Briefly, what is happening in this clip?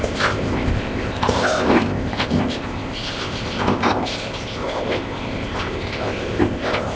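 Freight cars rolling past on jointed track: a steady low rumble of wheels with repeated clicks, and a few louder bursts.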